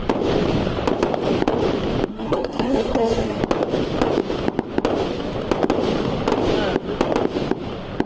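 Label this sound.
firework cake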